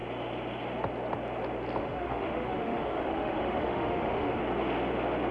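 Steady hiss with a low hum underneath and a few faint clicks near the start: the noise of an open 1969 broadcast audio line between launch control announcements.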